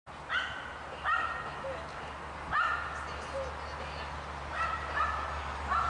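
A dog held on the leash at the start of a chase test, giving about five short, high-pitched yelps at uneven intervals: eagerness to be released after the lure.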